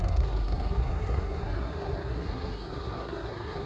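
Gasoline lawn mower engine running steadily, with a deep rumble and a steady hum.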